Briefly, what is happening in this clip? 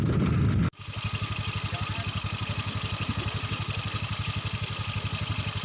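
Motorcycle engine running while riding, in three cut-together stretches.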